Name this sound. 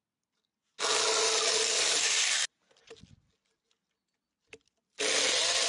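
chainsaw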